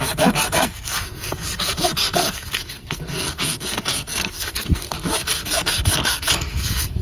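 A farrier's rasp scraping across a horse's hoof in a series of short, irregular strokes: finishing touch-ups on the trimmed hoof wall.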